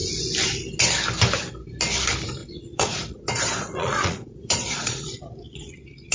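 Spatula scraping and knocking against a metal kadai as thick spiced pumpkin curry is stirred and fried down, in a dozen or so quick irregular strokes with a short pause past the middle.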